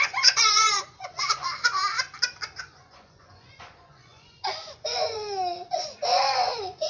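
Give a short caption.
Young girl laughing hard in high-pitched peals, in two bouts.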